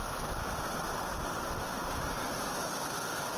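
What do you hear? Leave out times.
Steady rushing of sea surf against the shore.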